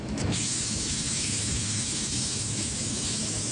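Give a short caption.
Wood lathe and workshop machinery running steadily.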